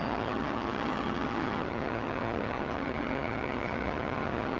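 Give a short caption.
Steady city-centre traffic noise: a continuous hum of passing vehicles.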